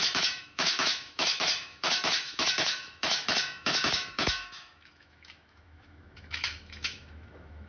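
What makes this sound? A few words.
airsoft pistol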